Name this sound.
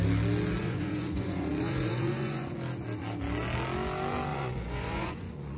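truck engine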